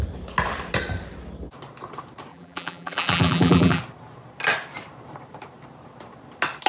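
Metal spoon clinking and tapping against a canning funnel and glass jar as apple slices are spooned in, with a denser clatter of several quick knocks about three seconds in.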